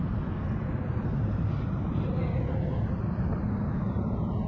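Steady low rumble of wind and movement noise on a body-worn action camera's microphone as the wearer moves about the pitch.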